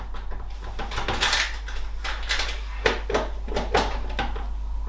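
Tools and parts being handled and moved about: an irregular run of knocks, clicks and rustles.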